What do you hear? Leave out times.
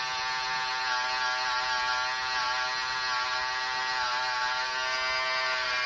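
Electric hair clippers buzzing steadily while cutting lines into short hair, the pitch wavering slightly now and then.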